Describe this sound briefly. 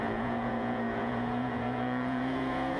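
Race car engine heard from inside the cockpit, running hard under load: its pitch climbs slowly as it pulls through the revs and drops sharply several times at gear changes.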